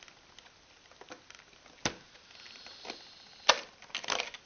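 Cardboard advent calendar box being handled and its number door pried open: a few sharp clicks and cracks of card, the loudest about three and a half seconds in, followed by a quick run of crackles.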